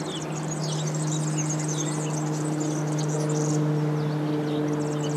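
Small propeller plane's engine droning as a steady low hum, getting gradually louder.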